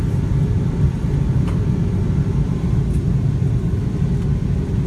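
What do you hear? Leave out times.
Rolls-Royce Trent 700 turbofan engines of an Airbus A330-300 at taxi power, heard inside the cabin: a steady low rumble.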